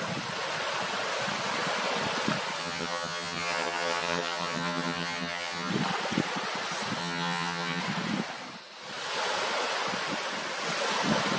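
Wind rushing and buffeting the microphone, with small waves lapping on a reservoir: a steady hiss with irregular low thumps that fades briefly about eight and a half seconds in.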